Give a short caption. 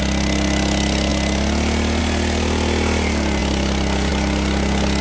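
Portable Honda petrol engine running steadily, a low even drone whose pitch wavers slightly.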